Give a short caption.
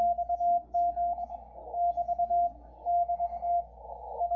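Morse code (CW) from the 4XZ Haifa maritime radio station, heard on a Yaesu FTdx10 shortwave receiver at 6607 kHz: a single steady mid-pitched beep keyed in dots and dashes, sending the repeated 'VVV DE 4XZ' call to all stations. It comes through a narrow 500 Hz CW filter, so only a thin band of static hiss surrounds the beep.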